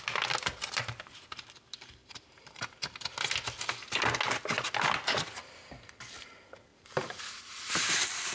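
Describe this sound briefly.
Paper crinkling and rustling with scattered clicks and knocks as a paper coffee filter and the parts of a drip coffee maker are handled.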